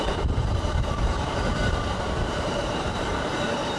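Amtrak Pacific Surfliner passenger train rolling over a steel trestle bridge: a steady rumble of wheels on rail, with a thin high whine that sinks slightly in pitch. The train's end, with its locomotive, passes near the end.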